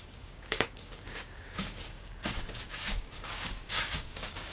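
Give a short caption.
Masking tape being peeled off the rail of a surfboard's tack-free epoxy hot coat and the peeled strip handled: irregular short scratchy rips and crinkles.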